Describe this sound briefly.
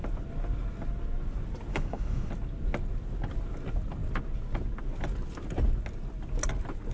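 In-cabin sound of a 2013 Suzuki Jimny's 1328 cc inline-four driving along a rutted dirt track: a steady low engine and road rumble with frequent knocks and rattles from the body and suspension.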